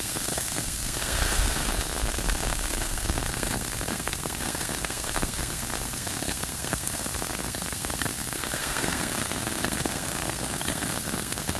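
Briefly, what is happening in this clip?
Rain falling on a tent's fabric: a steady hiss of drops with many small separate taps.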